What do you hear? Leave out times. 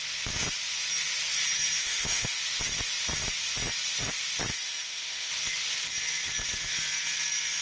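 Electric angle grinder running at full speed with a steady high whine.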